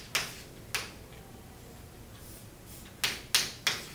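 Chalk strokes on a chalkboard as lines and letters are drawn: three short strokes in the first second, a pause, then three more near the end.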